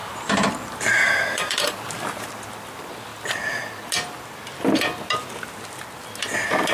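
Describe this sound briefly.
Torque wrench and socket on a car's wheel lug nuts: scattered sharp metallic clicks and clinks, some in quick little clusters and a few briefly ringing, as the nuts are tightened down to spec.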